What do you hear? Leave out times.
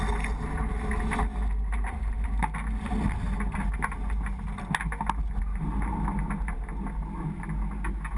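Wind buffeting the microphone and water rushing along the hull of a J80 sailboat under way, a steady rushing noise with a low rumble.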